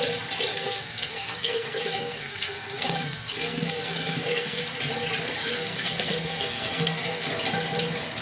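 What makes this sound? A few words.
shower water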